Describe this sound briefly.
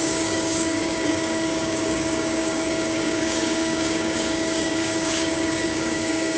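Vacuum cleaner running with a steady motor whine as its hose and crevice tool suck fluff and dust out of a Dyson cleaner head's soleplate, with uneven hissing rushes of air each time the nozzle is pressed against the plastic or comes clear of it.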